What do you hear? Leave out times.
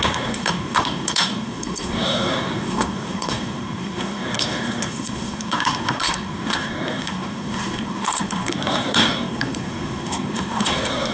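Irregular small plastic clicks, taps and snaps as fingers lift and work the SIM card cover and card slot in a Spypoint Live trail camera's battery compartment. The clicks come singly and in quick clusters, with a faint steady hum underneath.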